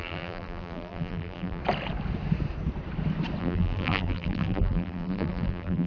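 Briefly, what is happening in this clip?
Wind buffeting the microphone on open water.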